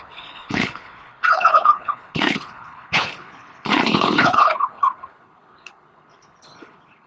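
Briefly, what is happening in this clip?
A chainsaw being pull-started.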